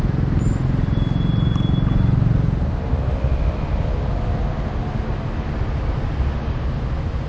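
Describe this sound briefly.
Steady outdoor rumble, heaviest in the low end, with faint voices in the distance.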